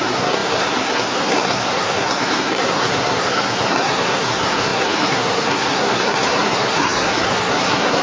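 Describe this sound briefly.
Steady rain falling, an even unbroken hiss with no single drops or other events standing out.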